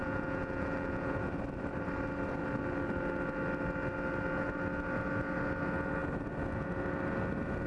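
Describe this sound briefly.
Kawasaki Z1000 inline-four with a straight-piped 4-into-1 exhaust, running steadily at highway cruising speed, about 120 km/h, with wind rushing over the rider.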